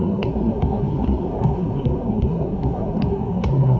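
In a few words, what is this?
face slapping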